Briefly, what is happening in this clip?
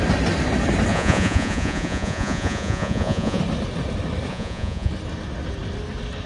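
Freight train cars rolling past close by: a heavy rumble with the wheels clicking over the rail joints, picking up speed.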